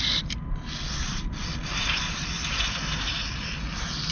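Aerosol carb cleaner sprayed through its thin straw nozzle into the passages of a Suzuki 2.5 hp outboard's carburettor: a steady hiss, broken briefly twice near the start. The spray is flushing clogged deposits out of the carburettor's jets and passages.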